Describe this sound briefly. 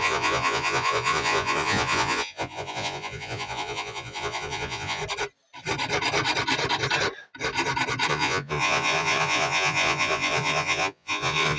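Steel kunai blade being sharpened by abrasion: a rough, continuous rasping of metal against an abrasive. It comes in long stretches broken by several abrupt cuts to silence.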